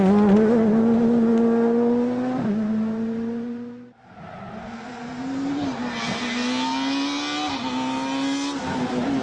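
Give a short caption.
Rally cars driven flat out along a loose-surfaced stage, heard as three separate passes. Each engine climbs and drops in pitch through quick gear changes. Gravel and grit spray from the tyres make a hiss.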